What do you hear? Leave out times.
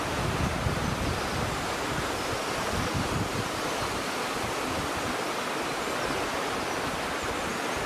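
Water of a twin waterfall, two streams plunging into one pool, making a steady rushing roar.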